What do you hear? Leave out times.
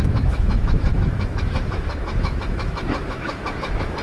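15-inch gauge steam locomotive No. 8 'John of Gaunt' hauling its coaches past, its wheels clattering over the rails.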